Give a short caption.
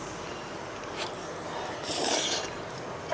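Mouthfuls of ramyeon noodles being slurped and chewed.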